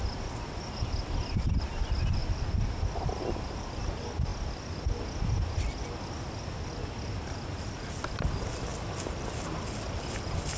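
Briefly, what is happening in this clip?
Insects trilling steadily in a grass field, a high pulsing buzz that never stops.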